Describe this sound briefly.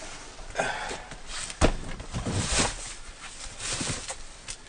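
Cardboard boxes being lifted, shuffled and set down.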